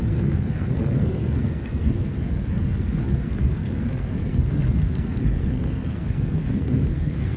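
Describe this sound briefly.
Steady rain falling.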